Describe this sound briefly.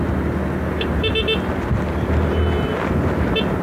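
Steady vehicle engine and road noise from riding along a street.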